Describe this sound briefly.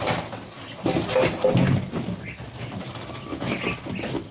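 White domestic ducks feeding together, their bills clicking and dabbling in the feed in quick, irregular pecks.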